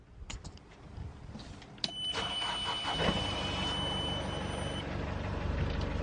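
A few switch clicks on a catamaran's engine panel, then the panel's warning buzzer sounds a steady high beep for about three seconds as the engine starts. The engine settles into a steady run.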